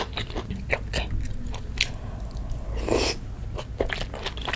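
A person chewing food close to the microphone: wet mouth clicks and smacks. There is a brief rushing noise about three seconds in, and another bite near the end.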